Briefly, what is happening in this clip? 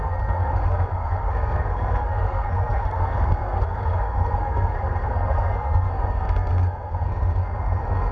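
Steady wind rumble and road noise from a bicycle riding on pavement, picked up by a handlebar-mounted action camera, with a couple of faint clicks.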